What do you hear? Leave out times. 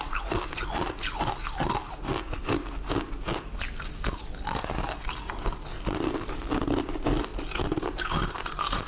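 Frozen flavoured ice being bitten and chewed close to a clip-on microphone: a dense, continuous run of sharp crunches and cracks.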